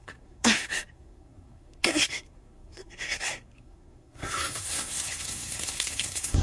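A character's short breathy gasps, five or so in the first few seconds, each falling in pitch. A steady airy hiss follows from about four and a half seconds in, and a louder low sound comes in near the end.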